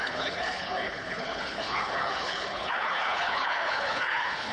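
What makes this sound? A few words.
dog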